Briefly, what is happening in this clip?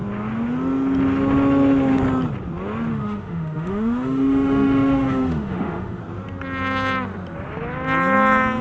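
Arctic Cat M8000 snowmobile's 800 cc two-stroke engine, heard from the rider's seat, revving up and dropping back again and again as it is throttled through carving turns in deep powder.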